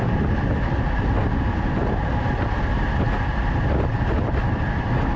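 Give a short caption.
Loud, steady wind rush on the microphone of a road bike descending at speed, with a steady whine underneath.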